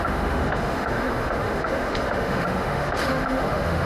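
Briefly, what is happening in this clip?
Inside a lorry cab.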